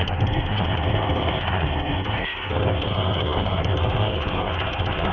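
Steady running of factory machinery, a continuous mechanical noise over a low hum, dipping briefly about two and a half seconds in.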